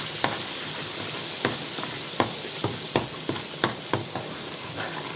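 Spice masala frying in oil in a pan, giving a steady sizzle, while a steel ladle stirs it and taps and scrapes against the pan with irregular clicks, a couple a second.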